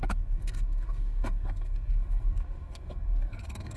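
A few scattered clicks and taps, then, about three and a half seconds in, chopsticks start beating raw eggs in a bowl: a fast, dense clicking of wood against the bowl. A steady low rumble runs underneath.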